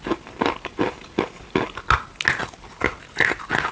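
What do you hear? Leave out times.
Wet chalk being bitten and chewed.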